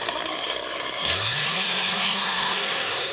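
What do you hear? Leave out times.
Two-stroke chainsaw cutting sengon (albizia) logs, its engine revving up and falling back again and again in quick swells.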